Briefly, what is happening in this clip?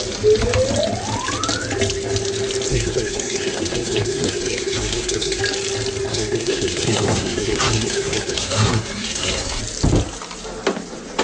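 Kitchen faucet running into a sink while the greasy drum of a drain-cleaning machine is rinsed under it.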